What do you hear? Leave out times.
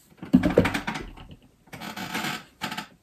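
Hands handling a Humminbird fish finder head unit and its power cable: plastic knocks, rubbing and scraping in irregular bursts.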